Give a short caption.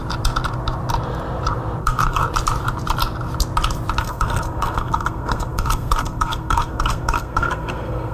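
Socket ratchet clicking rapidly as bolts are run in, in long runs of fast clicks broken by a couple of short pauses.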